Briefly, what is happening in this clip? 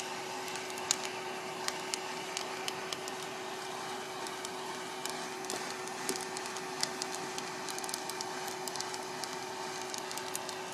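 Coffee beans crackling as they roast in a West Bend Poppery hot-air popper, over the steady hum of its fan.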